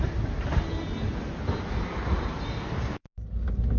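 Uneven low rumble of outdoor noise on a phone recording. It breaks off about three seconds in, and after a brief gap a car's low road rumble follows, heard from inside the moving car.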